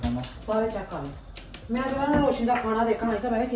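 Voices talking in a small room, with a few light clicks.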